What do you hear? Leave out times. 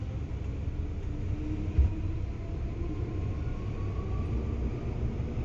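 MTR Island Line M-Train door-closing warning.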